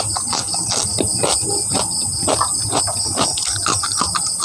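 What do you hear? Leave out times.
Close-miked eating: crunching and chewing of breaded fried chicken feet and raw cucumber slices, a quick irregular run of sharp crackling clicks with wet mouth sounds.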